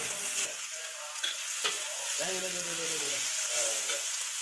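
Chopped aromatics sizzling in hot oil in an aluminium wok, stirred and scraped with a slotted metal turner, which clicks against the pan a couple of times.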